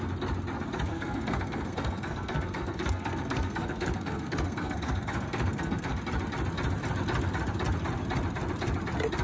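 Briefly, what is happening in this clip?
A motorised juice machine running steadily and loudly, with a few light knocks along the way.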